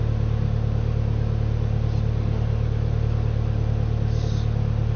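Polaris Slingshot engine idling steadily with a low, even hum.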